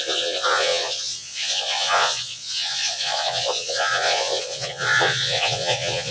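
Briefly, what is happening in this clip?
Water running and splashing in uneven spurts.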